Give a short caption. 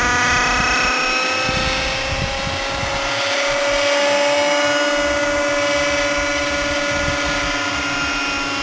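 Nitro radio-controlled helicopter in flight, its O.S. 50 Hyper two-stroke glow engine with a Hatori performance muffler running at a steady high pitch.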